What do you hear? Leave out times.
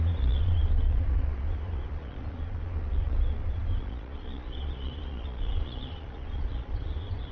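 Outdoor ambience: a steady low rumble with high, irregular chirping through most of it.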